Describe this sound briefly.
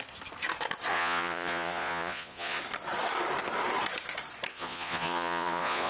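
Skateboard wheels rolling on a concrete bowl, with repeated sharp clacks and knocks of the board.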